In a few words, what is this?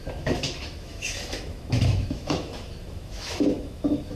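wooden boards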